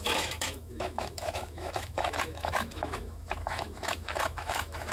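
Scissors cutting through a plastic soda-bottle bait hive: a run of irregular snips and crackles.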